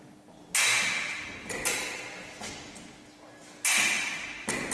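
Foil fencing lesson sounds: two loud sharp strikes about three seconds apart, each followed by a quieter one, ringing and echoing in a large hall. They are foil blade contact and foot stamps on a wooden floor.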